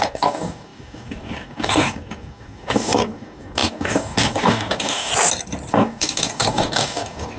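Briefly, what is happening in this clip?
Irregular metal clinks, clicks and scrapes of a wrench and socket turning the half-inch bolts on the cover plate of a Watts 009 reduced-pressure backflow preventer, with tool and bolts knocking against the valve body.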